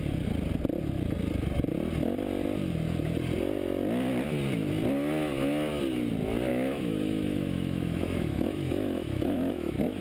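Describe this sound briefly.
Dirt bike engine under way, its pitch climbing and falling back again and again as the throttle is opened and closed through the ride.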